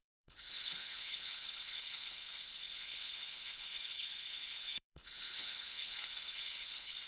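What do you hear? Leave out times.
Rattlesnake shaking its tail rattle.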